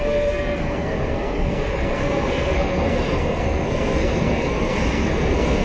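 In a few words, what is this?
subway train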